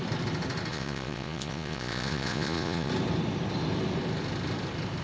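A heavy diesel engine running steadily with a low rumble, from a container truck or crane standing in the yard.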